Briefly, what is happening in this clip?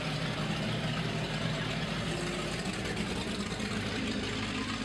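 Motorboat engine idling with a steady low hum as the boat eases slowly out of its slip.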